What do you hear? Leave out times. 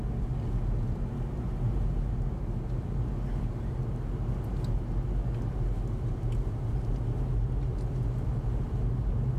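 Steady low rumble of a car, with blizzard wind mixed in.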